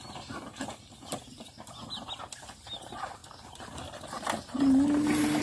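Muscovy ducks and chickens pecking feed from a concrete trough: scattered small taps and clicks with a few faint high peeps. Near the end a long steady pitched note comes in, with a hiss over it.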